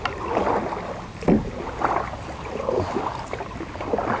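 Kayak paddle strokes dipping and splashing in calm water, about one a second, with a sharp knock about one and a half seconds in.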